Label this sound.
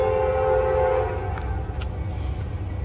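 train horn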